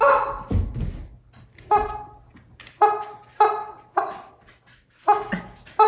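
Rubber squeaky chicken toy squeezed again and again in a Bernese mountain dog's jaws, giving short honking squeaks about once every half second to second, with a brief pause near the middle.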